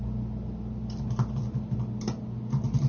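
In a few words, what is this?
computer keyboard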